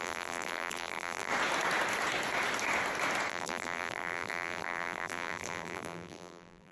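Audience applauding. The clapping thins out and dies away near the end.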